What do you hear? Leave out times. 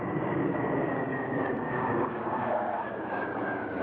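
Four F-16 fighter jets flying overhead in formation, their engines making a loud, steady jet noise. A high turbine whine in the noise slowly falls in pitch as they pass.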